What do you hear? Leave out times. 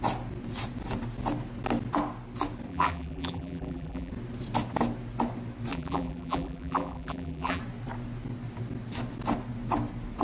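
Chinese cleaver chopping bell pepper on a plastic cutting board: sharp knocks in quick irregular runs.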